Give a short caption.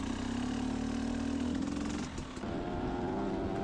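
Freshly rebuilt Husqvarna 300 two-stroke enduro motorcycle ridden off-road at low revs while being run in on a new piston and cylinder.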